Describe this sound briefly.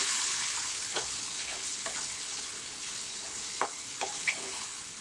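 Chicken liver and gizzard pieces sizzling in masala in a nonstick pan while being stirred with a wooden spatula, which clicks and scrapes against the pan a few times.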